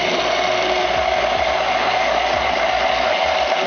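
Hand-held immersion blender switching on and running steadily in a tall plastic cup, with an even motor whine, as it emulsifies soy milk and oil into eggless mayonnaise.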